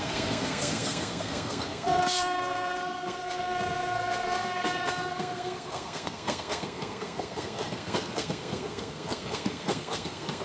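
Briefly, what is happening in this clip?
Mandovi Express passenger train passing close by behind its diesel locomotive.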